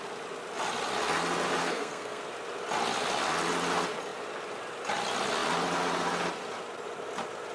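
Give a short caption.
Diesel engine of a small six-wheel dump truck revving hard in repeated surges as it tries to pull out of deep mud, its rear wheels spinning free.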